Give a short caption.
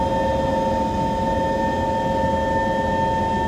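Cabin of a Kawasaki C151 MRT train: a steady rumble under steady electrical whines.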